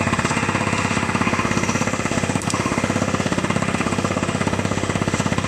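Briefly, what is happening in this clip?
A small engine running steadily, with a fast, even beat that does not change in speed or loudness.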